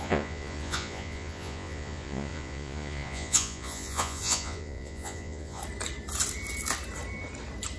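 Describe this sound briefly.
Close-miked eating sounds of a person chewing and biting chunks of Indian mango dipped in shrimp paste, with short wet smacks and clicks scattered irregularly over a steady low hum.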